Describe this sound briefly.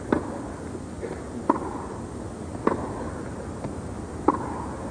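Tennis ball struck back and forth by rackets in a baseline rally.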